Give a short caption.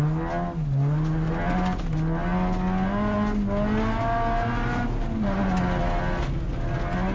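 Acura RSX's four-cylinder engine revving hard, its pitch climbing and falling as the car is driven at pace.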